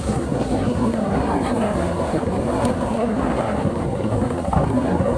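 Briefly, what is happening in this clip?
Motor scooter ride.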